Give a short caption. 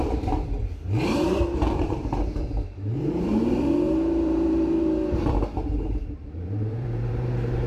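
Pagani Huayra BC's twin-turbo V12 idling.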